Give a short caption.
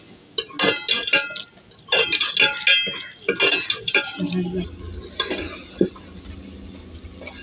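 Metal ladle stirring a simmering potato-and-meat curry in an aluminium cooking pot, scraping and clinking against the pot's sides.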